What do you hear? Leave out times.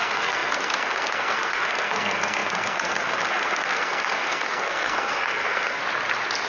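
A roomful of people applauding.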